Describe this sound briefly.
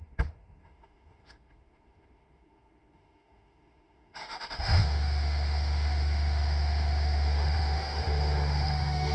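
A few faint clicks and knocks.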